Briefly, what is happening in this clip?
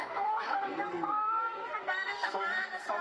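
Speech only: several people talking in Thai through stage microphones, their voices overlapping.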